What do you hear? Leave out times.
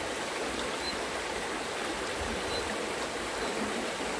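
Shallow mountain river running fast over stones, a steady rushing and babbling of water. A few short, high bird chirps and trills come through now and then.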